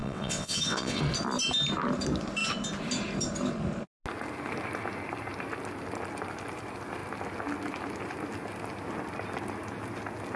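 Light clinks and taps of a metal spoon and spice container over a skillet. After a cut, a faint steady bubbling with small pops from a mushroom brown gravy simmering as it cooks down and thickens.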